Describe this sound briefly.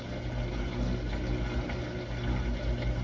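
Electrolux LM13Q top-load washing machine draining: its drain pump hums steadily while water rushes and gurgles out of the tub.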